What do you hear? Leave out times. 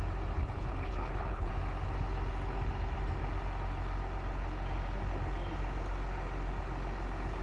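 The diesel engine of a rail maintenance vehicle runs as the vehicle moves slowly along the station tracks.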